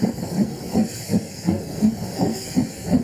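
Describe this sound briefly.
LMS Hughes 'Crab' 2-6-0 steam locomotive No. 13065 working hard up Medstead bank.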